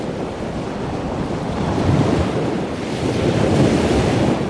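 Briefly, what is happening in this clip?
Small waves breaking and washing up a sand-and-rock shore.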